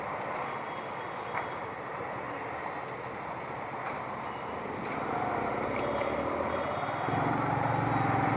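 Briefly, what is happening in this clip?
Motorcycle ridden at low speed on a town street: its engine runs under a steady wash of road and wind noise.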